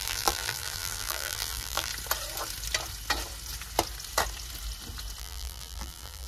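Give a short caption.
Chopped onion sizzling in hot oil in a pan with cumin and garlic while being stirred, with clicks and scrapes against the pan.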